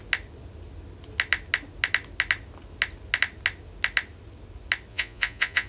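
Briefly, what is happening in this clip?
Typing on a smartphone.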